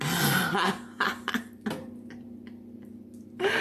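A cooked shrimp being peeled by hand over a plastic seafood-boil bag: a wet rustle, then four sharp clicks as the shell cracks and pulls away, and another short rustle near the end.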